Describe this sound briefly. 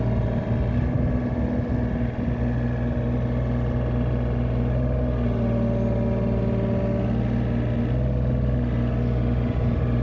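Takeuchi TB28FR mini excavator's diesel engine running steadily under hydraulic load as the boom, arm and blade work. Its note steps up and down several times as the hydraulics take load.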